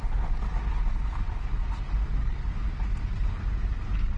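Low, steady rumble of a car driving slowly, heard from inside the cabin, with a few faint ticks from the tyres on the unpaved ground.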